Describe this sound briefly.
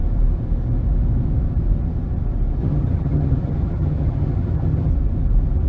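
Car driving, heard from inside the cabin.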